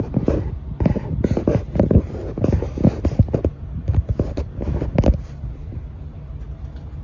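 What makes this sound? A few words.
hose connector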